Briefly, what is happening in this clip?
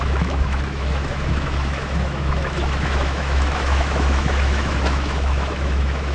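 Small sea waves washing over rocks and a pebble shore, swelling louder several times, with a steady low rumble of wind on the microphone.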